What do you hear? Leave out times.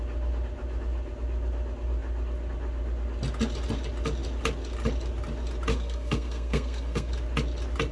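Sewing machine stitching a name patch onto a club vest.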